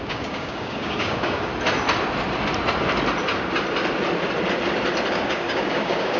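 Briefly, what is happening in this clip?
New York City subway train passing close by, its wheels clattering over the rail joints in a fast run of clicks.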